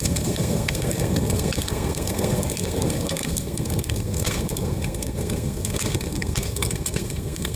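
Wood fire crackling in a fireplace: a steady low rumble of burning logs with scattered sharp pops and snaps. Three louder pops come in the second half.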